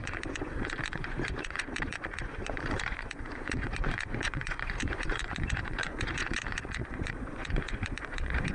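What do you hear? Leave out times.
Mountain bike ridden over a rough trail, picked up by a camera carried on the bike or rider: tyres on dirt and stones with continuous rattling and clattering and a steady low rumble.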